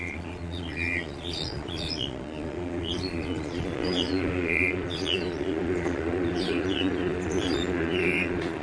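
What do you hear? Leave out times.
A wild starling sings in a rapid run of short chirps, squeaks and squawks, call after call.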